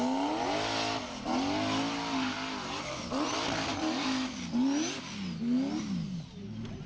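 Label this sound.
race car engine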